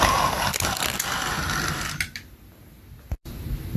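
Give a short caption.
Brass OO-gauge GWR 8750 pannier tank model locomotive running on track: the steady whirr of its electric motor and gear train.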